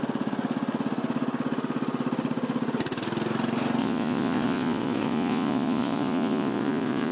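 Murray riding lawn mower's engine running while the mower drives over grass. About three seconds in, the engine note changes to a steadier, slightly louder hum.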